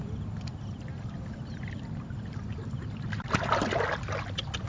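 Hands sloshing and splashing in shallow muddy water, starting about three and a half seconds in, with a few sharp splats.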